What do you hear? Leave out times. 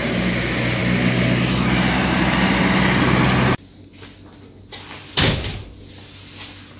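Steady vehicle rumble with a low hum that grows louder, cut off suddenly.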